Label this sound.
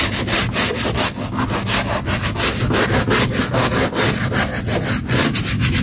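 toothbrush scrubbing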